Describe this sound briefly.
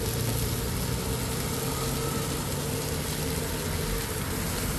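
Steady mechanical hum with a hiss over it, like running machinery.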